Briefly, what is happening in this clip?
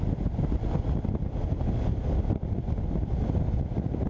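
Motorcycle riding at road speed: wind rushing over the microphone with the engine running underneath.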